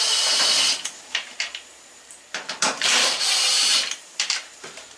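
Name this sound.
cordless drill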